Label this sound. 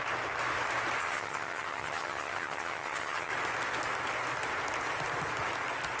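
applause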